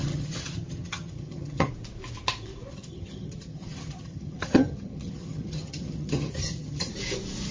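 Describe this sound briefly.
Metal spatula knocking and scraping on a stainless steel wok while rice is fried, with light sizzling. Scattered sharp clicks come over a low steady hum.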